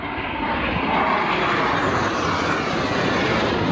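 Blue Angels F/A-18 Super Hornet jets flying past. The roar of their jet engines builds over about the first second and then stays loud.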